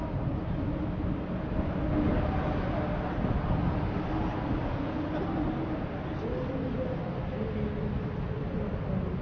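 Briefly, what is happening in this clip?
People talking nearby over a steady low background noise, the chatter continuing throughout.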